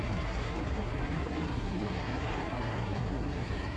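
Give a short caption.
Mountain bike rolling fast over a gravel track, its tyres crunching and rumbling with wind buffeting the action camera's microphone.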